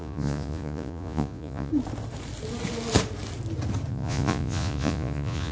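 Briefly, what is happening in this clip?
Clear plastic wrapping film crinkling and rustling as it is pulled off a cardboard parcel, with scattered sharp clicks and taps.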